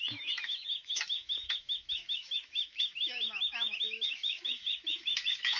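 A small animal's high-pitched chirping call, repeated rapidly and evenly at about eight chirps a second, typical of a frog or insect calling in the farmyard background.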